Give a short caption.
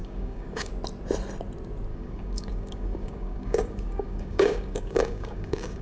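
Close-miked eating sounds: chewing and slurping spicy noodles, broth and chewy tapioca balls (bakso aci), with a metal spoon clicking against a ceramic bowl.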